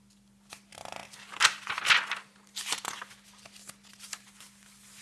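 Pages of a handmade junk journal being turned and handled: stiff paper and vellum rustling and crinkling in a few short bursts, loudest about one and a half seconds in.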